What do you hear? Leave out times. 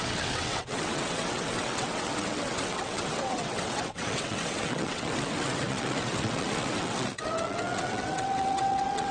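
Dense rushing, rattling noise with voices mixed in, in several abruptly cut segments.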